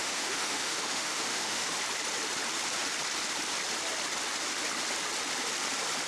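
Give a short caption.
Small waterfall pouring steadily down a narrow rocky gully and splashing over stones into the stream below: an even, unbroken rush of falling water.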